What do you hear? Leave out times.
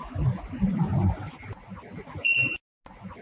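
Operation panel keypad of a HighTex 71008R rope bar tacking sewing machine beeping as its number keys are pressed to select the pattern number.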